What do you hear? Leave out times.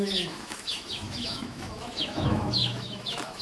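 A cow mooing.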